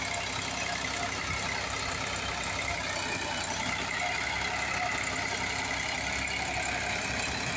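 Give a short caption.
Massey Ferguson 260 tractor's diesel engine running steadily under load as it pulls a potato planter through damp soil, slowly growing louder as it comes closer.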